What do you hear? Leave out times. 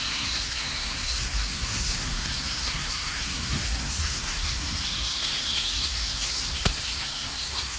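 Forest birdsong: several birds chirping and trilling in short phrases, over a faint steady high tone.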